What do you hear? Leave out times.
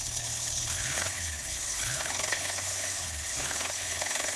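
Renault 5's C3J four-cylinder engine running at idle with a fast, steady rattle.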